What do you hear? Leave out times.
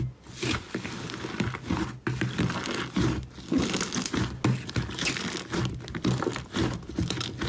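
Fingers poking, squeezing and stretching a fluffy cloud-style slime, making irregular crinkly crackles and tearing sounds.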